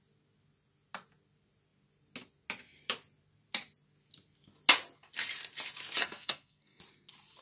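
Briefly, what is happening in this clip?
Irregular plastic clicks, taps and snaps as a Packard Bell EasyNote ZEA laptop is reassembled, with parts fitted back into the case and the keyboard pressed down into place, its keys clattering. There are a few denser bursts of clatter along the way.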